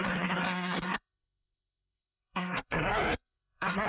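Police scanner radio: a hissing burst of static on a keyed channel that cuts off about a second in, then two shorter static bursts near the end, each with a steady low hum under it.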